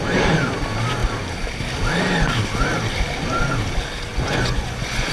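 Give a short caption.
Jet ski engine running at speed.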